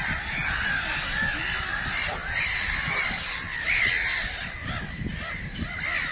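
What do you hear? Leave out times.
Many birds calling over one another without pause, short harsh calls following each other quickly.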